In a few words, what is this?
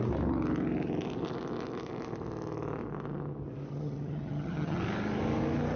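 car engine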